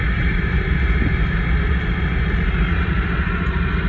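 Steady low rumble of a car driving along, heard from inside the cabin, with a steady hiss above it.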